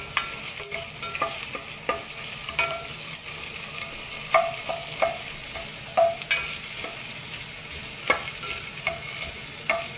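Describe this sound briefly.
Onion wedges sautéing in hot oil in a stainless steel pot, with a steady sizzling hiss. A spatula stirs them, scraping and knocking against the metal pot with irregular clicks, some with a brief ring.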